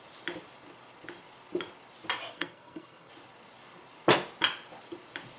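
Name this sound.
rolling pin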